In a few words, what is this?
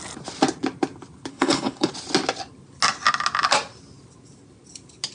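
food container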